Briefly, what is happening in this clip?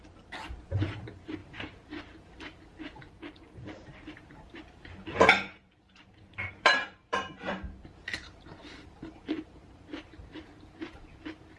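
Close-up eating sounds: a miniature cucumber crunched and chewed, a quick run of small crisp clicks, with wet sounds as it is dipped into sauce in a glass dish.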